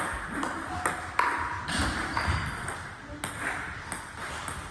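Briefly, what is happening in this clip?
Table tennis rallies: the ball clicks off the rackets and bounces on the table in a quick, uneven series of sharp pings and clacks.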